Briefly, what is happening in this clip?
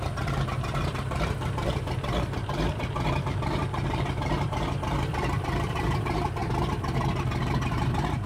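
Sterndrive boat engine idling steadily on a garden-hose water supply, its exhaust coming out through the propeller hub, with water spraying from the drive. The engine is leaking oil out the exhaust, which the owner traces to bad valve seals.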